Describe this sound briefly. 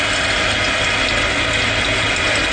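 New toilet tank filling through its fill valve after the supply valve is opened.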